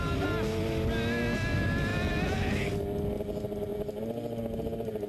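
Small two-stroke motocross bike engines running hard. A high engine whine climbs and then drops away about three seconds in, leaving a lower, steady engine note.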